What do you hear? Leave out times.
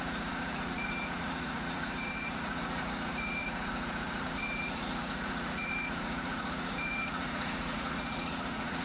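Portable generator engine running steadily, with a handheld CT-580 carbon monoxide meter sounding its alarm.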